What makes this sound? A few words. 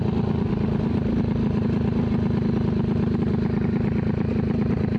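motorcycle engine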